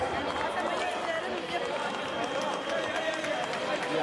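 Indistinct overlapping voices and chatter echoing in a large sports hall, with a thin steady high tone underneath and occasional light taps.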